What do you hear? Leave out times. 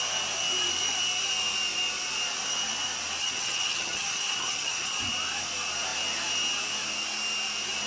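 Small electric RC helicopter with a fixed-pitch Lama V4 main rotor and a tail rotor, running steadily in flight: a high motor whine that wavers slightly in pitch over the hum and whoosh of the spinning rotors.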